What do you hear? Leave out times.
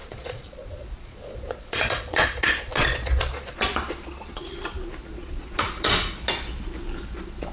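Metal spoon and fork scraping and clinking against a plate in repeated clusters, with quieter gaps between them.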